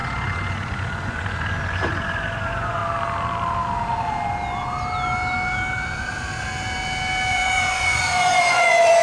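Model F-16 ducted-fan jet whining in flight, a steady high tone that dips in pitch and is loudest near the end as it passes close. A second tone rises and falls slowly every few seconds, wailing like a siren.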